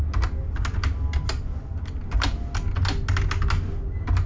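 Computer keyboard keys tapped in an irregular run of keystrokes as a password is typed, over a low steady hum.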